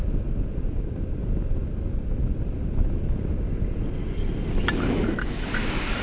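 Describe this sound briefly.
Wind rushing over an action camera's microphone in flight under a tandem paraglider.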